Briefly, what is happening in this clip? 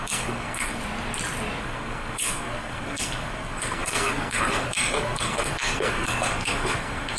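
Close-up eating sounds of someone chewing soft chicken liver and rice.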